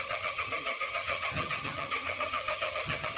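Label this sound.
car starter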